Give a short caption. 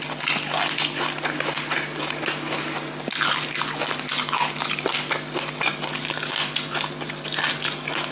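Chewing a mouthful of black and white sesame seeds mixed with passion fruit pulp: a fast, continuous stream of small crisp crunches and crackles, over a low steady hum.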